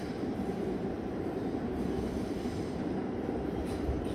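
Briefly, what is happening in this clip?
New York City subway car running at speed, heard from inside the car: a steady low rumble of wheels on rail, with scattered sharp clicks throughout.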